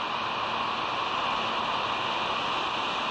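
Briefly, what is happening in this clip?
Steady rushing noise of wind and surf on an outdoor nest-camera microphone above the sea.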